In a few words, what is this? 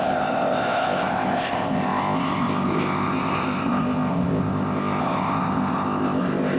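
jet aircraft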